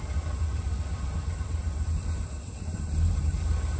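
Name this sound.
truck engine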